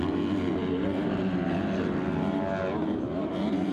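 Motocross dirt bike engines revving hard, the pitch rising and falling as the riders throttle through corners and jumps.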